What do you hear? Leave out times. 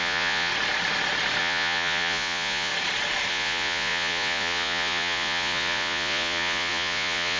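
Band sawmill running: a steady, continuous mechanical noise with a held high tone.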